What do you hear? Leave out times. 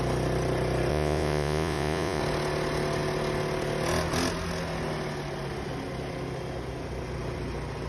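Polaris Sportsman 570 ATV's single-cylinder engine running under way, its pitch dropping and climbing again several times as the rider eases off and accelerates.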